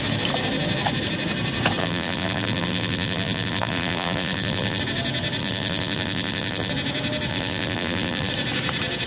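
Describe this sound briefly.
A calling insect gives a loud, high buzz that pulses rapidly and evenly.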